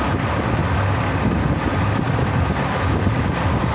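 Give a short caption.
Traffic and road noise heard from a moving vehicle, steady and rumbling.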